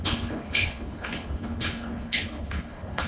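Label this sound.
eating sounds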